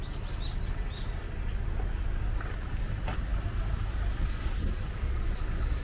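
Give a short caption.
Steady rumble of car traffic on a city street.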